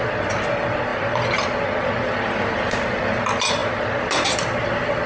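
Stainless steel bowls and utensils clinking and knocking as they are handled on a steel worktop: about eight short, separate taps, the sharpest right at the end, over a steady low hum.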